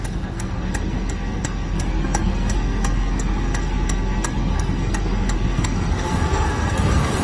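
2022 Toyota 4Runner's hazard warning flasher ticking in a steady, even tick-tock, with the 4.0 L V6 engine idling underneath.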